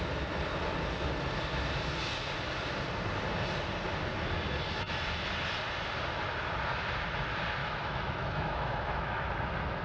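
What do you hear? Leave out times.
Emirates Airbus A380-800's four jet engines spooling up to take-off thrust.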